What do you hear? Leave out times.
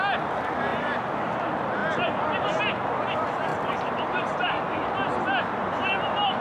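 Indistinct shouts and calls from soccer players on the pitch, scattered over a steady background hiss of outdoor noise.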